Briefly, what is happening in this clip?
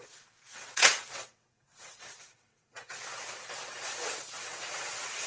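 Thin plastic bag crinkling and rustling as it is pulled down off a large speaker.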